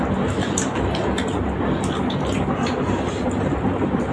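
Wet chewing and squishy mouth sounds of people eating steamed momo dumplings, with a few small clicks. There is a louder burst at the very start.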